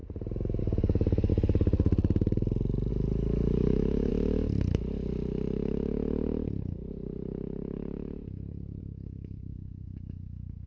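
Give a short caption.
Suzuki DR-Z400S single-cylinder dirt bike with an aftermarket Higashi exhaust riding past.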